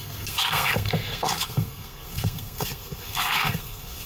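A utensil stirring and scraping stiff flour dough against the side of a ceramic mixing bowl, in soft, irregular scrapes and light knocks.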